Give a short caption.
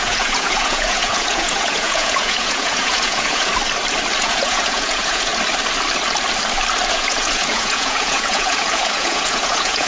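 Aquarium water trickling and splashing steadily into the tank, with a few faint ticks of droplets.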